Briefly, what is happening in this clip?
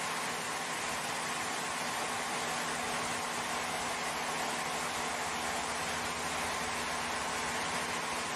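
A touchless car wash machine blasts high-pressure water spray onto a car: a loud, steady hiss over a low pump hum.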